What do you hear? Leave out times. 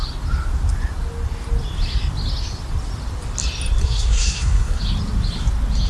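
Many birds chirping and calling from the trees, with short high notes scattered throughout, over a steady low rumble.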